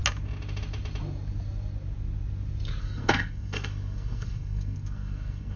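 Two light clicks of small tools or parts being handled on a workbench, the second and louder about three seconds in, over a steady low hum.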